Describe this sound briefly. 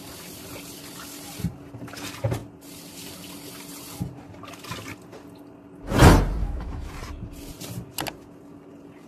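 Tap water running into a stainless-steel sink and splashing over a raw whole chicken as it is rinsed by hand, with small knocks of handling.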